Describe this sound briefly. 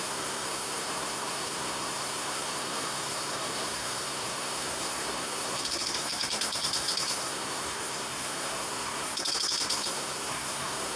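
Steady rush of river water pouring over a weir.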